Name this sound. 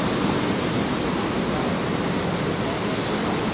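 traffic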